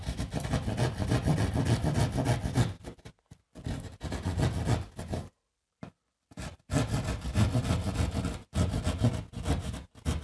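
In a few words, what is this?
drywall saw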